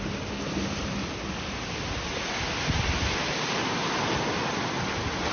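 Sea surf washing and breaking on a rocky limestone shore, a steady hiss that swells slightly midway, with wind buffeting the microphone.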